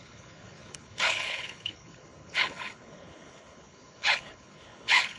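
Baitcasting reel's drag giving line in short, separate bursts as a hooked fish pulls, the loudest near the end.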